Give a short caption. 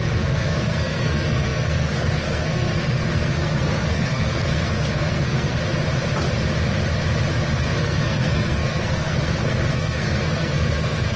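A steady low mechanical drone that does not change.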